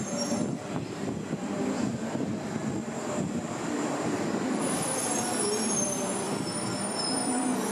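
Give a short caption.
Street traffic and city buses running and pulling away under an elevated rail line, with the rumble of a passing train.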